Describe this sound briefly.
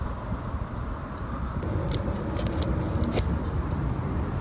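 Outdoor traffic and wind rumble while riding a bicycle with a handheld camera.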